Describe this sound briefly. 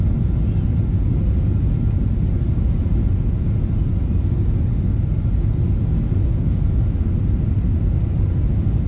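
Steady low rumble inside the cabin of a Boeing 777-200ER on final approach, with flaps extended: engine and airflow noise heard from a window seat over the wing.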